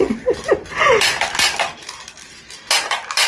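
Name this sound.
clicks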